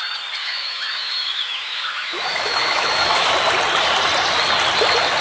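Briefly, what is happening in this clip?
Birds chirping high over a faint hush.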